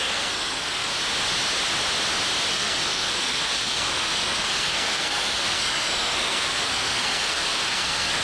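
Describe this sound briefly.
Airstream rushing over a camera mounted on the tail of a Van's RV-8 in flight: a loud, steady hiss.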